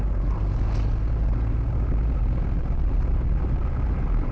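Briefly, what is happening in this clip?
Steady road and engine rumble inside the cabin of a Maruti Suzuki WagonR driving at speed on a highway.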